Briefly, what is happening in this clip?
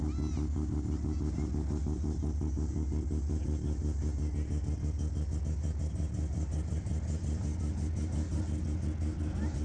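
Mazda RX-7 (third-generation FD) rotary engine idling close by, a loud, steady low drone with no pauses.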